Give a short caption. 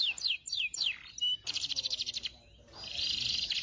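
Canary singing: a run of quick downward-sweeping whistles.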